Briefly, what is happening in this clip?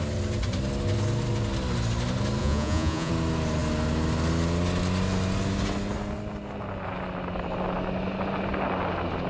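Off-road vehicle engine pulling away, its pitch rising and falling as the throttle changes.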